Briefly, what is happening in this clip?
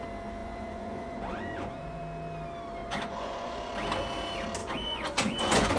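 X-ray plate scanner (computed-radiography reader) running a scan of the exposed cassette.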